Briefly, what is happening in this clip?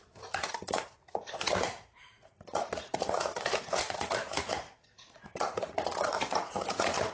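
Plastic sport-stacking cups clattering as they are rapidly stacked up and brought back down.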